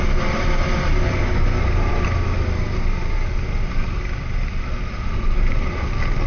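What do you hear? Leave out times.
ATV engine running steadily under way, heard close from a camera mounted on the machine, with a heavy low rumble.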